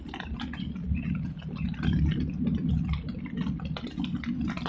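Wind buffeting the microphone: a low, uneven rumble that swells and dips, with scattered faint ticks.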